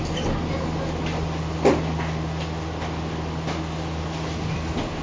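A metal spoon stirring a thick chicken masala in a metal cooking pot, clinking and knocking against the pot several times, loudest about two seconds in, over a steady low hum.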